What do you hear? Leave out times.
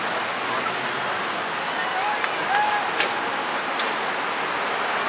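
Steady outdoor background noise, a continuous rushing hiss, with scattered bird chirps.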